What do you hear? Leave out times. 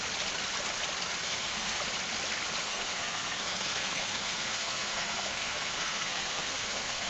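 Small rocky stream trickling and splashing down a short cascade between boulders, a steady, even water sound.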